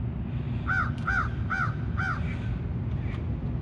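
A bird calling four times in quick succession, about two short rising-and-falling calls a second, starting about a second in, over steady low background noise.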